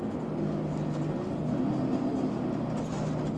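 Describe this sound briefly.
Inside a Mercedes-Benz Citaro G C2 NGT articulated natural-gas city bus under way.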